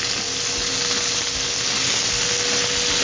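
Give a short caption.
Chicken pieces sizzling in an oiled grill pan as they are turned with tongs, a steady hiss from the hot fat. A steady low hum runs underneath.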